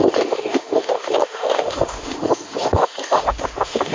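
Footsteps knocking on a wooden footbridge: a quick, irregular run of knocks, with one louder thump about three seconds in.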